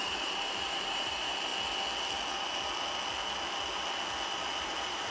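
Hand blender with a chopper bowl switched on and running at a steady speed, its motor giving a steady high whine as the blades blend soaked fenugreek seeds with water and oils into a paste.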